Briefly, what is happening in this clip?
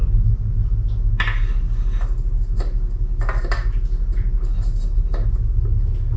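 Light metallic clicks and short scrapes of a piston and connecting rod being turned and positioned to go into the engine block. These sound over a steady low hum.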